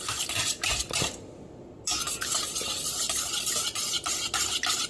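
Wire whisk beating eggs and milk in a stainless steel bowl: rapid clicking and scraping of the wires against the metal. It breaks off for about half a second, one and a half seconds in, then goes on.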